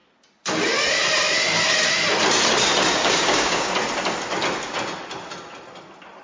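1958 John Deere 720 two-cylinder diesel tractor being started. A loud burst of engine noise comes in suddenly about half a second in, holds for a few seconds, then fades away. It is a poor start because air was left in the fuel system after too short a bleed.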